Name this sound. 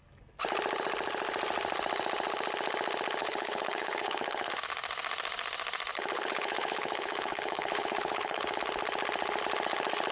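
nitro engine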